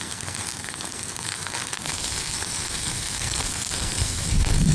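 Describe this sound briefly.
Frenched lamb rib chops searing and sizzling on a hot slab over a wood fire.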